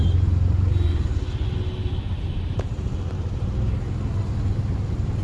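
Auto-rickshaw engine running, heard from inside the open cabin as it drives through traffic, with road and traffic noise around it. A single sharp click comes near the middle.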